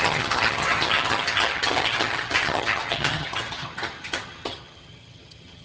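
Audience applauding, the clapping thinning out and dying away about five seconds in.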